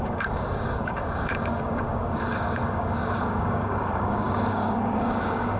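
Light clicks and taps as small metal parts, including a carabiner, are handled at the mower, over steady outdoor background noise with a faint low hum.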